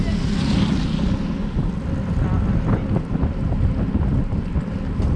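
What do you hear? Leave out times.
Steady rush of wind and wet-road noise on a bicycle-mounted camera.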